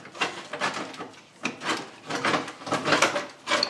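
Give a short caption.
Hands working engine-bay parts loose.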